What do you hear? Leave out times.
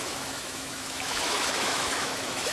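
Ocean surf.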